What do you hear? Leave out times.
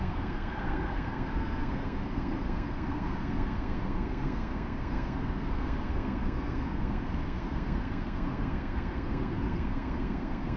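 Tokyo Metro 7000 series subway car running at speed: a steady, loud rumble of wheels on rail.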